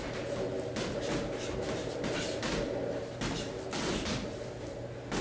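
Gloved strikes landing on pads: a string of sharp slaps and thuds, about ten, at uneven intervals.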